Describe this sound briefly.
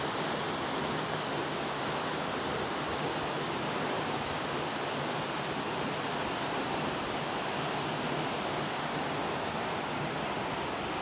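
Waterfall pouring into a pool: a steady rush of falling water.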